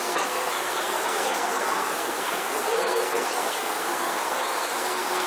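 Forest ambience: a steady insect-like hum, with a low, wavering hoot-like bird call about three seconds in and a few faint high chirps.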